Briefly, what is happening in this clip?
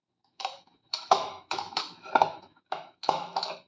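Hands kneading a ball of stiff maida dough in a bowl.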